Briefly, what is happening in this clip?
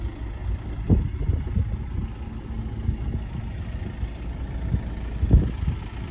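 Ford Transit minibus diesel engine idling steadily, with a few short thumps over it.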